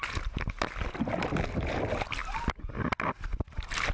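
Seawater splashing and sloshing right at the microphone, broken by many sharp knocks and clicks.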